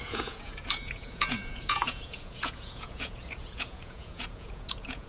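Someone eating miso soup with chopsticks from a metal saucepan: quiet chewing, with a scattering of sharp clicks as the chopsticks tap the pot. A couple of the clicks ring briefly, in the first half.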